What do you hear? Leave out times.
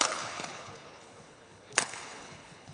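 Badminton rackets striking a shuttlecock in a fast doubles rally.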